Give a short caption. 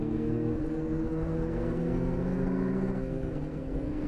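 Motorcycle engine under way, its pitch rising and falling again and again as the throttle is opened and closed through the bends.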